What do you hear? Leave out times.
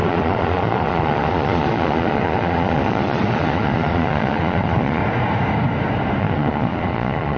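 Rapid Marine Liner electric train (223 series 5000 subseries with a 5000 series unit) pulling away from the platform.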